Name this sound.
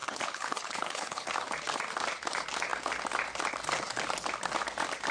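crowd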